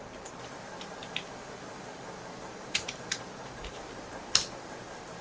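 A few scattered keystrokes and clicks on a computer keyboard over a steady low hiss, the loudest a single sharp click about four and a half seconds in.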